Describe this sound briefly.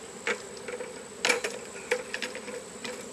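Honey bee swarm buzzing as a steady hum.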